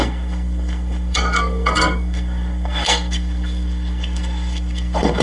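Scattered small clicks and clinks of tools and wire being handled on a workbench during a soldering job, a few single taps and a sharper click about three seconds in, then a quick cluster of clatter near the end, over a steady low electrical hum.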